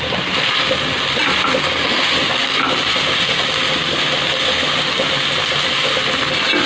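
Bathua greens (beto shak) and potatoes sizzling in a nonstick kadai over a low flame while a slotted spatula stirs through them, with a few light scrapes and knocks of the spatula on the pan.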